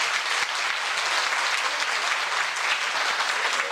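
Audience applauding steadily, the many-handed clapping holding an even level.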